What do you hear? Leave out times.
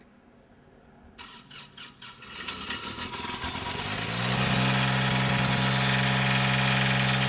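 Crafco crack sealer's Isuzu diesel engine being started after glow-plug preheat.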